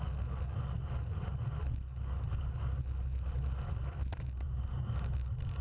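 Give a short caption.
Wind buffeting the microphone of a camera mounted on a road bike moving at racing speed: a steady, loud low rumble with rushing noise over it.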